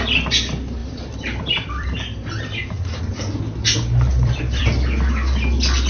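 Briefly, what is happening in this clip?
A flock of budgerigars chirping and chattering, with brief wing flutters, in short irregular bursts.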